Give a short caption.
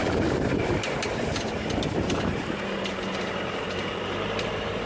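Homemade electric kart with a 1000 W 48 V DC motor and chain drive.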